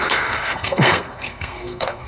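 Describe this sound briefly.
Raccoons feeding on food scattered over a wooden deck: irregular small clicks and crunches from chewing and from claws on the boards.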